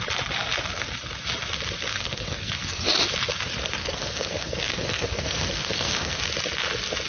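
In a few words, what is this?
campfire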